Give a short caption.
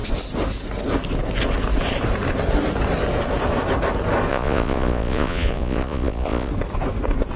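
Gloved hand scraping and scooping loose freezer frost in a chest freezer, a dense crunching and crackling, with frost crunched between the teeth as it is eaten.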